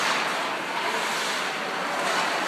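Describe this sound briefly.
Steady, even noise of a game in a large hall.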